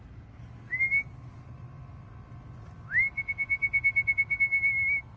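A person's whistle, the kind a pigeon fancier uses to call racing pigeons down to the loft. It is a short rising whistle, then a longer one that rises and holds one pitch with a fast flutter for about two seconds.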